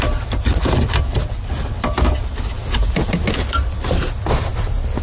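Plastic wiring-harness connector being handled and pushed into a Ford F-150's gateway module under the dash: a scatter of small clicks and knocks as the plug and wires are worked into place, over a faint low hum.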